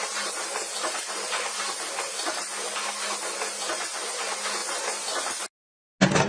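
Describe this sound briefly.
Rushing, splashing water in an apple washing flume with a steady machine hum from the fruit elevator.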